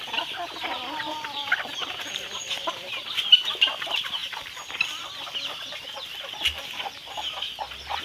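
A flock of free-ranging chickens clucking and calling, many short overlapping calls.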